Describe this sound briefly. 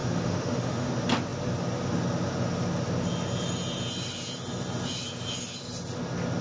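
Table saw running steadily.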